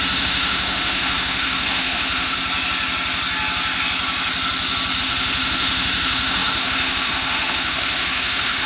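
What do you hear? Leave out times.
Band saw mill running steadily, its blade sawing through soft albasia (sengon) wood beams fed by hand.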